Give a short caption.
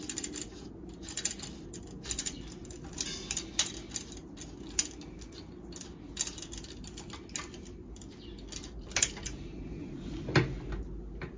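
Irregular metallic clicks and clinks of hand tools and metal parts being handled and set down.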